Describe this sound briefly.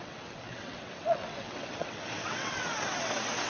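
Outdoor wind ambience.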